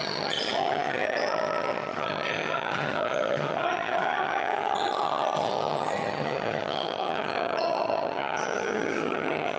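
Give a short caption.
Basketball bouncing on a hardwood gym floor during play, with voices calling out, echoing in a large hall.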